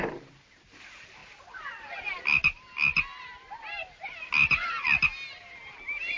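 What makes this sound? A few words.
frog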